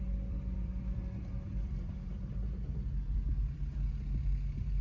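Car engine running at low speed, heard from inside the cabin as a steady low hum.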